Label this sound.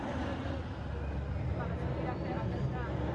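roller coaster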